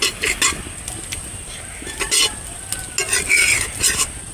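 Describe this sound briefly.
A metal spoon scraping and scooping through cooked khichuri in a metal pan, in irregular short strokes with an occasional sharper clink.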